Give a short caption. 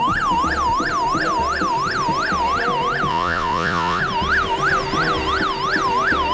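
Convoy escort siren sounding a fast yelp.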